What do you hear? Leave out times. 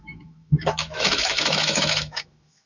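Industrial single-needle lockstitch sewing machine stitching a collar onto a dress neckline in short runs.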